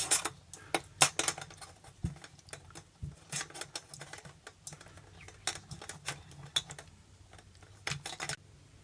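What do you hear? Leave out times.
Porlex Mini hand coffee grinder burr parts being scrubbed by hand in a stainless steel bowl: irregular clicks, knocks and scrapes of the parts against each other and the bowl, in clusters.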